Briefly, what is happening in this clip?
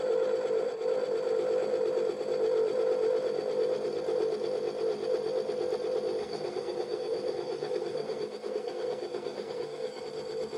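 Sieg SX2P mini mill running at about 500 rpm.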